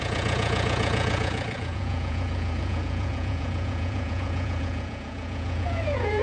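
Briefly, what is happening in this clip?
JCB 3DX backhoe loader's diesel engine starting.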